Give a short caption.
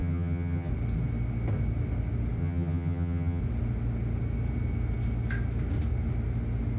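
A steady low mechanical hum fills the room. Over it come a few sharp metal clinks from cable-machine handles, chain and clips being handled.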